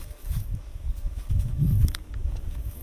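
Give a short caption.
Footsteps on straw mulch as a person walks along a garden row.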